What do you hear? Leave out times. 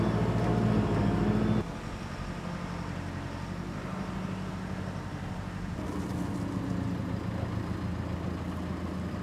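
Diesel engine of a JCB telehandler running while the machine drives and carries a log.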